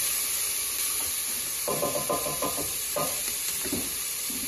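Chopped shallots, garlic and rosemary sizzling in hot oil in a stainless steel stockpot while a silicone spatula stirs them, with a few short louder sounds from one and a half to three seconds in.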